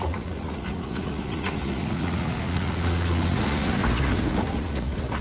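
A car passing close by: its engine hum and tyre noise swell to a peak about four seconds in, then fade.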